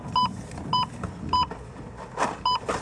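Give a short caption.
Barcode scanner beeping each time an item is passed over it.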